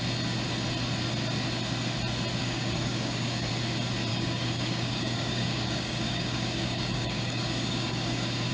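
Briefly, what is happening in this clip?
Steady hum and hiss of a coordinate measuring machine running, its scanning probe tracing a helical path around a drilled hole to collect data points.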